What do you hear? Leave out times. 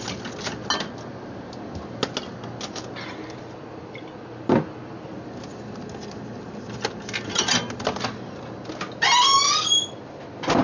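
Kitchen clatter of dishes and utensils knocking and clinking as they are taken from a dish drying rack.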